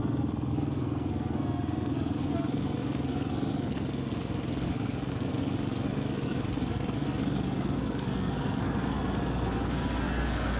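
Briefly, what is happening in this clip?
Dirt bike engine running while riding on a gravel road, with a steady rush of wind and tyre noise.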